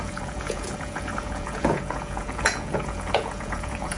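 Pot of chicken tempoyak soup at a full rolling boil, bubbling and popping steadily, with a few louder clicks partway through.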